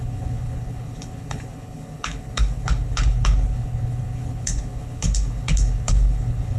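Small, sharp metallic clicks and taps of a screwdriver tip against a revolver's grip screw and frame as the grip screw is worked loose, in two quick clusters of about five clicks each.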